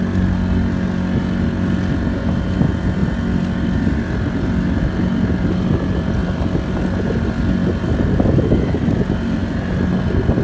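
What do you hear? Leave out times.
Honda GX35 35cc single-cylinder four-stroke engine driving a small pontoon boat, running at a steady cruising speed.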